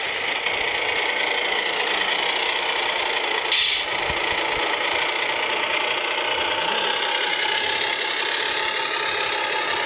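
Radio-controlled scale MAN TGA heavy-haul truck model driving, a steady engine-like running noise with a rattle and slow rises and falls in pitch.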